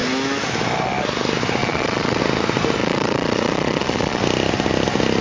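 Engine of a red Capri vintage snowmobile running with a rapid buzzing pulse, growing louder from about a second in as the sled comes past.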